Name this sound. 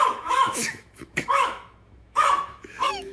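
dog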